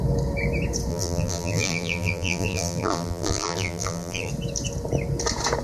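Young Old English Game bantam chickens peeping: a run of short, falling peeps, several a second, from about half a second in. A few sharp knocks come around the middle and again near the end.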